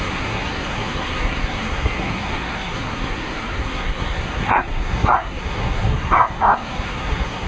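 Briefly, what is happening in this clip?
Steady background hiss.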